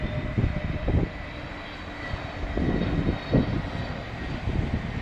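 Jet engines of an Airbus A320-family airliner on final approach with its gear down: a low, steady rumble with a faint high whine. Gusts of wind buffet the microphone over it.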